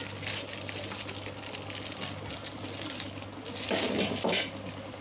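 Plastic packaging wrap being handled, with faint rustling and two short, louder crinkles about four seconds in.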